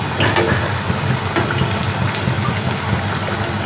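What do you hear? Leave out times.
Gram-flour pakoras frying slowly in hot oil in a kadhai.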